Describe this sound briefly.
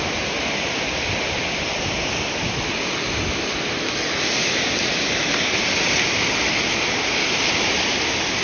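Surf breaking and washing over shoreline rocks, a steady rush of sea noise, with wind rumbling on the microphone.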